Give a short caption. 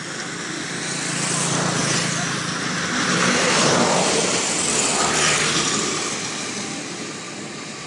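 Road traffic passing close by.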